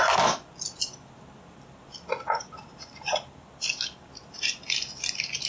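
Small steel set screws clinking inside a plastic bag as the bag is handled, with plastic rustling. The loudest clatter comes right at the start, followed by scattered light clicks.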